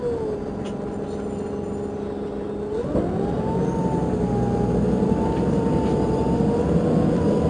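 Irisbus Crossway coach's diesel engine running: its whine falls as the revs drop at the start, holds steady, then rises sharply about three seconds in as the engine picks up again and stays a little louder.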